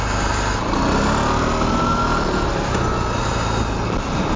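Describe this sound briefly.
A CF Moto 625 cc ATV's engine running steadily while it drives along a snowy track, its note rising and falling gently with the throttle.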